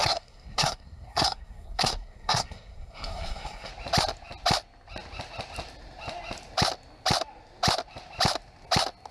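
Airsoft rifle firing single shots, about two a second, in three runs with short pauses between them.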